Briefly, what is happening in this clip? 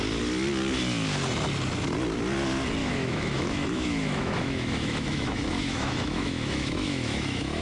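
A 450cc four-stroke motocross bike's engine, heard up close from the onboard camera, revving hard and backing off again and again as it is ridden around the track.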